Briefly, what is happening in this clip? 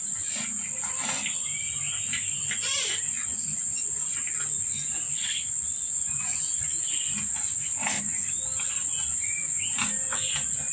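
A steady, high-pitched insect drone, like crickets, runs throughout, with scattered short chirps and clicks over it.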